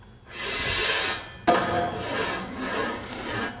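A small rider rolling down a model roller-coaster loop track, a rolling and rubbing noise that starts about half a second in. A sharp knock comes near the middle, then the rolling goes on.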